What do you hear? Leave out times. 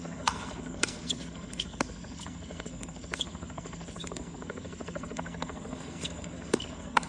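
A pickleball rally.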